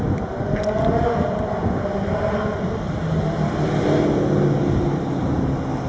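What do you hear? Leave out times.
A motor vehicle passing.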